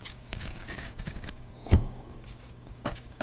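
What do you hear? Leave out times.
Baseball trading cards handled by hand: light clicks and rustles as cards are slid off and set onto stacks.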